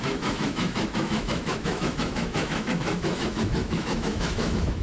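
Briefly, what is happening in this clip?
Steam tank locomotive working a passenger train.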